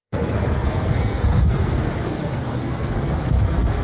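Strong tornado wind buffeting the phone's microphone: a loud rushing noise with gusty low rumbles, starting abruptly just after the start following a moment of silence.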